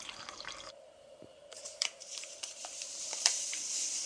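Hot water pouring from a kettle into a ceramic mug stops about a second in. After a short pause, a drink-mix packet crinkles and tears, and its powder hisses into the mug, with a few small clicks.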